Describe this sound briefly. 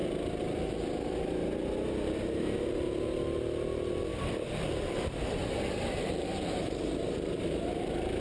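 Go-kart engine heard from on board, revving up on the straights and dropping back into the corners. Its pitch climbs and falls again several times.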